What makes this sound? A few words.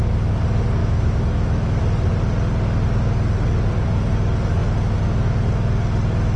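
engine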